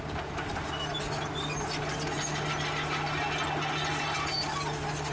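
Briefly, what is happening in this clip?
Crawler bulldozer's diesel engine running steadily under load as it pushes dirt, with occasional clanks.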